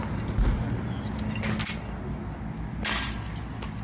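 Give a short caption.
Shelter dogs barking a few times, short and spaced apart, over a steady low hum.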